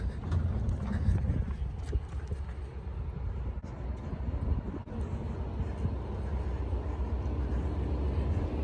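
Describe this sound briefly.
Diesel-hauled commuter train pulling into the station and running close past.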